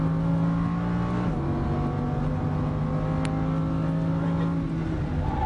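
Lamborghini Huracán V10 accelerating hard, heard from inside the cabin. Its note climbs, drops at an upshift about one and a half seconds in, and climbs again. Near the end the engine note falls away as the throttle closes for braking.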